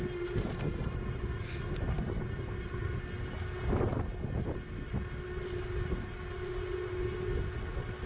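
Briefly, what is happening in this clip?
Wind buffeting the handlebar microphone of a moving e-bike, over the steady, even-pitched whine of its electric motor, with a few short knocks from bumps in the road.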